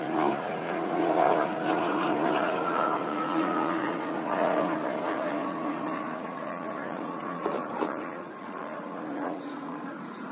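An engine drones steadily, its pitch sliding slowly downward and growing fainter toward the end. High, quick chirping comes in two short runs, a couple of seconds in and again after about eight seconds.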